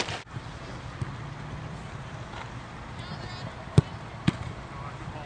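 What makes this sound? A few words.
soccer ball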